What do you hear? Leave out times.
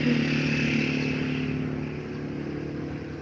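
A motorcycle engine passing close by.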